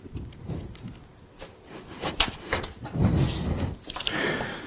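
Plastic cling film crinkling and rustling faintly as hands fold it up around a flattened disc of dough, starting about halfway through after a near-silent first half.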